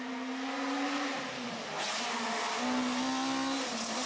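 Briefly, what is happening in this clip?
Rally car engines at high revs on a tarmac stage, the engine note climbing and dropping in pitch as the drivers shift gears through the corners, with a hiss of tyres and exhaust over it.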